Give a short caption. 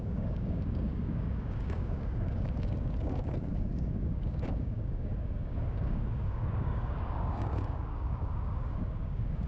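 Wind buffeting a GoPro's microphone on a moving bicycle, a steady low rush, with road traffic mixed in and scattered light clicks.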